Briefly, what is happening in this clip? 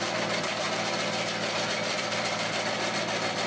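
Avant 635 compact loader's diesel engine running steadily under load while the boom-mounted hedge trimmer's cutter bar runs and cuts through hedge branches, a dense hiss with many small snaps.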